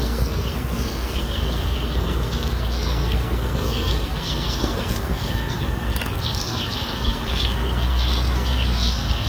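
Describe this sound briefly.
A cat purring as a steady low rumble while it is stroked.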